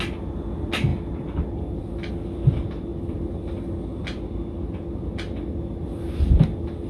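Scattered light knocks and dull thumps of hands and body weight on a kitchen countertop during incline push-ups, the loudest thump about six and a half seconds in, over a steady hum.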